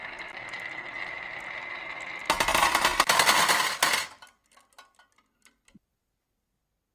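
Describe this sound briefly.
Glass marbles rolling down a wavy grooved wooden track, a steady rolling rattle with a faint ringing tone.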